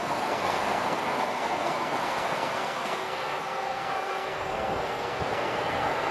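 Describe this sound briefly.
A passing diesel-electric locomotive: its engine rumbles as it approaches.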